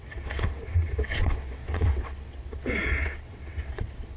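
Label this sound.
skis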